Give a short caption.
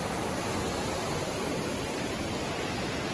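Steady rush of a waterfall and whitewater creek.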